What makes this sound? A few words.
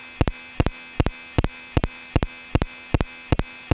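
click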